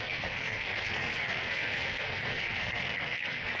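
A large audience applauding steadily, heard on an old vinyl LP recording. The clapping gives way to the speaker's voice near the end.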